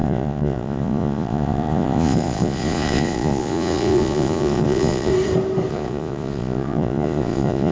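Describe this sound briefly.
JR Central 373 series electric multiple unit pulling out of the station: its motor whine rises in pitch as it gathers speed, and the wheels click over the rail joints.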